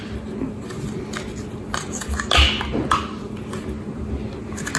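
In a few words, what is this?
battery cells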